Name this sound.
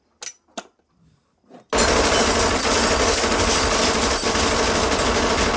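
submachine gun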